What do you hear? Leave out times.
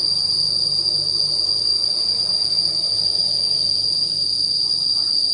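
Steady, high-pitched insect chorus from crickets or cicadas, droning without a break.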